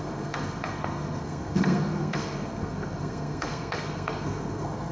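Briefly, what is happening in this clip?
Chalk tapping and clicking against a blackboard while writing: about a dozen sharp taps at irregular intervals as the strokes land.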